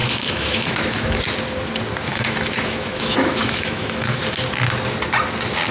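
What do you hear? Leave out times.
A sheet of printer paper being folded and creased by hand on a tabletop: scattered crinkles and ticks of the paper.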